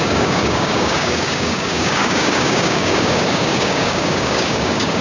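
Sea surf washing steadily against the rocks, with a wave surging a little louder about two seconds in.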